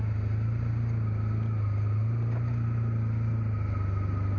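Can-Am Commander side-by-side's V-twin engine running at a steady speed while driving, a constant low drone with a thin high whine held above it.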